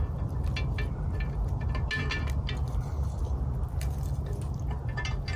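Scattered light clicks and knocks, one sharper than the rest about one and a half seconds in, as a metal grill grate is handled and levelled over campfire coals.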